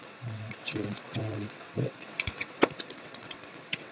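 Computer keyboard keystrokes: a run of quick, irregular key clicks, with the sharpest strike near the three-second mark.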